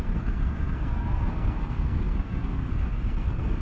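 Steady low wind rumble on the microphone of a motorcycle, a 2019 Triumph Scrambler 1200 XE, ridden at highway speed, mixed with the bike's running and road noise.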